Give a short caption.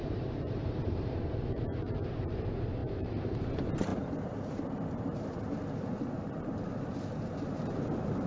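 Hurricane wind buffeting the camcorder microphone: a steady rushing noise with a heavy low rumble.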